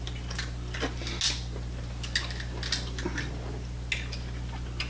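Seafood boil being eaten: a scattered series of short, sharp clicks and crunches of biting and chewing, about seven in all, the loudest about one and a half seconds in.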